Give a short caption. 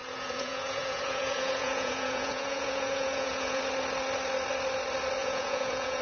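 Immersion stick blender pureeing vegetables in a plastic beaker, its motor running with a steady hum. It runs in two goes.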